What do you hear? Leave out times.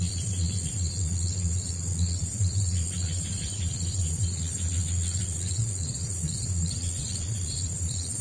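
Insect chorus: a steady high-pitched shrill with a rhythmic, evenly repeating chirp over it, above a low rumble.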